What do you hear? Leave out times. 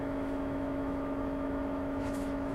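Steady electrical hum inside a Jubilee line 1996 Tube Stock carriage: two tones that hold one pitch throughout, over a low rumble with a few faint clicks.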